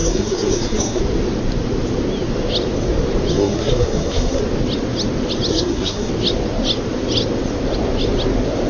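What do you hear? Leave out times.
Wind blowing through the open doors and sagging window frames of an old wooden shack, a steady low rush. Swallows chirp over it in quick short notes.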